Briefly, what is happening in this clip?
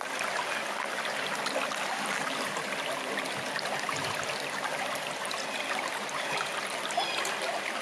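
Small forest stream flowing steadily.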